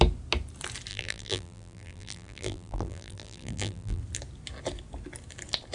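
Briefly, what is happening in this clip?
Clear slime mixed with makeup, glitter and beads being stretched, folded and squished by hand in a glass dish, making sticky crackling and popping sounds that come in irregular runs with short pauses between.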